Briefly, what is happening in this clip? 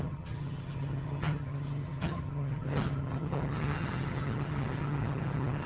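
Commercial conveyor dish machine running steadily, with plates, pans and dish racks clattering and knocking at the dish station.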